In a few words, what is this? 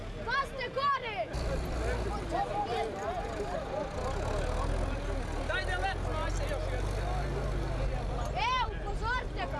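skidder engine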